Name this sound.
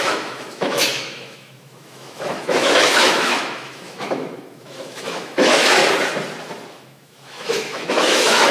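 ice skates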